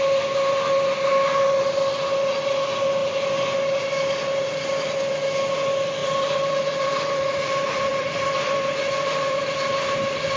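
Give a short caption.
Steady machinery drone with a constant high-pitched hum that holds one pitch throughout.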